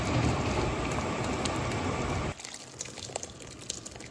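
A thick, creamy tomato sauce bubbling in a pan on the stove: a loud, steady, dense noise. About two and a half seconds in it cuts to quieter wet slops and small clicks as the sauce is poured over cooked macaroni in a metal pot.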